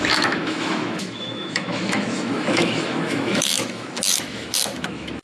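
Small metal-on-metal clicks, then three short rasps about half a second apart, as the intermediate steering shaft's coupler is worked onto the steering gearbox input shaft and lined up with a tool pushed through its bolt hole.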